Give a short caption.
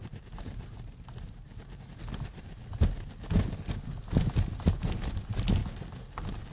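Mountain bike rolling over a rough forest trail, its frame and parts rattling and knocking over stones and roots, with a steady low rumble of tyres and wind.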